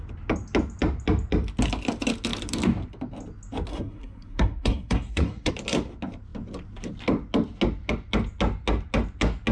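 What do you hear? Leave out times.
Hammer striking a chisel to chip an old fibreglass patch off a plastic kayak hull.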